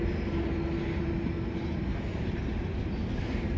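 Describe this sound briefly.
Train running along the track: a steady loud rumble of wheels on rails.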